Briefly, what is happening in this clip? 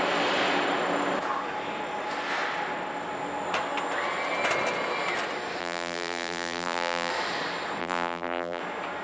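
Car assembly-line ambience: a steady machinery hum with scattered clatter and indistinct voices.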